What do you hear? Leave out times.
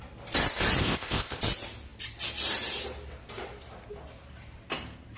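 Milling machine running with a steady low hum while cutting into an aluminium motorcycle cylinder head.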